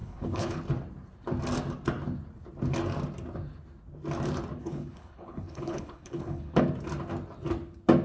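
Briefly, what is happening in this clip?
Hand ratchet clicking in repeated strokes while backing out fender bolts, over a steady low hum.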